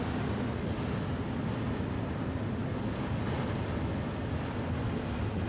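Autorack freight cars rolling past on the rails: a steady rumble of wheels on track.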